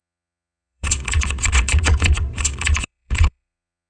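Typing on a computer keyboard: a quick run of keystrokes lasting about two seconds, starting about a second in, then one last separate keystroke.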